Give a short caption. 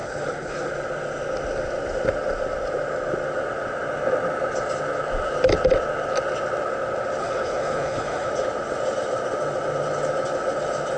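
Underwater sound with a steady hum, broken by sharp knocks.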